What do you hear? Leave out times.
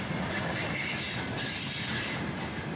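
Freight train of container flatcars rolling past at close range: a steady rumble of steel wheels on the rails with clickety-clack over the rail joints.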